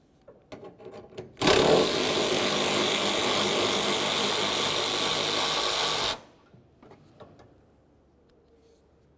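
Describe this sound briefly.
Power tool spinning a 10 mm socket to back out the hood-latch mounting bolts.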